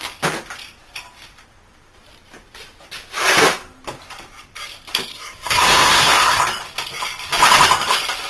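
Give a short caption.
The recoil pull-starter of a single-cylinder Briggs & Stratton horizontal-shaft engine, its head shaved for high compression, being yanked repeatedly. A few light tugs come first.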